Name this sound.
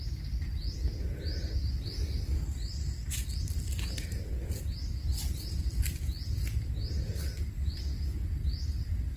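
bird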